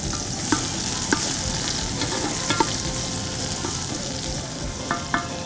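Chopped onions frying in oil in a large metal pot, sizzling steadily as they brown, while a wooden spoon stirs them with several light knocks and scrapes against the pot.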